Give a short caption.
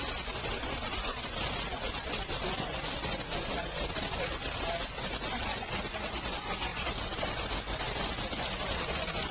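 Insects trilling steadily in the background: one constant high-pitched trill with a fast, regular pulsing chirp just above it.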